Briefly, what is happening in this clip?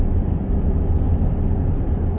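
Steady low rumble of a truck driving, heard from inside the cab: engine and road noise at an even speed on a winding road, with a few faint ticks.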